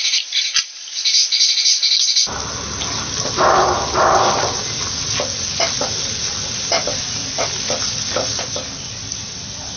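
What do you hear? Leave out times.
Ghee sizzling in a nonstick frying pan as jaggery melts into it and bubbles, with a silicone spatula stirring and scraping the pan in short repeated strokes over a steady sizzle.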